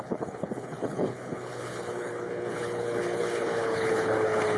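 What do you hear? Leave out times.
Small outboard motor running steadily while the boat cruises, with wind on the microphone.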